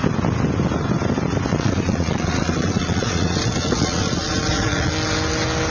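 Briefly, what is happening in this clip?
Car engine accelerating hard, heard from inside the cabin under heavy wind and road noise.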